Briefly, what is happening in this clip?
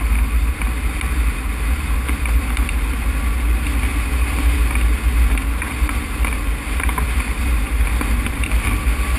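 Wind rushing over a hang glider's microphone in flight: a steady low buffeting rumble, with scattered faint ticks throughout.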